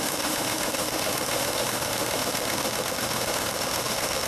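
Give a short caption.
Singer 221 Featherweight sewing machine stitching fabric.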